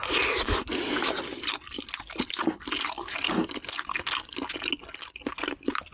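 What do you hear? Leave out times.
A person chewing crunchy food close to the microphone.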